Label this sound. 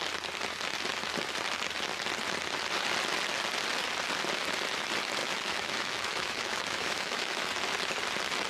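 rain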